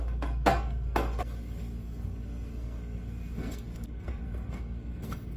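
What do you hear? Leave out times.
Kitchen handling sounds: a few clicks and knocks as items are moved in a cupboard and cups, a tea bag and a canister lid are handled on a tiled counter.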